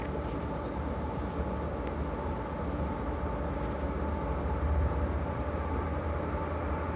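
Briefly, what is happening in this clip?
Approaching Norfolk Southern diesel locomotive leading a freight train.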